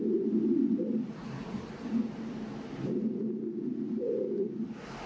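Pulsed-wave Doppler audio from a GE LOGIQ E9 ultrasound scanner sampling a renal arcuate artery at the kidney's mid pole: a low whooshing flow sound that swells and fades with the pulse. It starts about a third of half a second in.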